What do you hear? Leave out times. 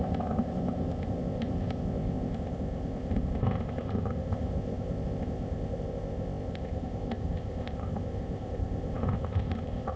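Car driving along a road: a steady rumble of engine and tyre noise, with scattered faint ticks and rattles.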